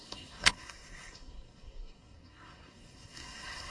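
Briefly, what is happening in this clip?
Baitcasting reel being worked during a lure retrieve.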